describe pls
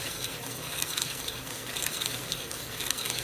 NAGRA IV Recorder
This is a recording of all the mechanical parts of a NAGRA IV audio recorder. Mechanical parts, sound of the magnetic tape ect...
Recorded with a Neumann TLM103